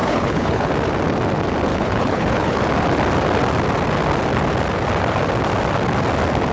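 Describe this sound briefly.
Outboard motorboat running at planing speed: a steady mix of engine noise and rushing water, unchanging in level.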